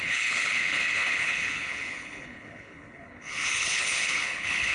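Steam locomotive's open cylinder drain cocks hissing as it starts to move off: two long hisses of steam, the second starting about three and a half seconds in.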